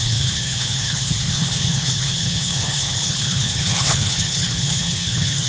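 Steady high-pitched drone of a forest insect chorus, over a constant low rumble, with one faint click about four seconds in.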